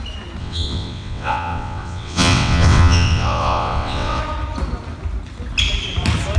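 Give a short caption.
Volleyball rally in an echoing sports hall: a string of sharp ball strikes from the serve, passes and attacks, with short shoe squeaks on the court floor between them.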